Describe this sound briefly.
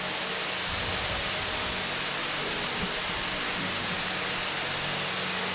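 Firework fountains on the Scoppio del Carro cart spraying sparks, making a steady, dense hissing crackle.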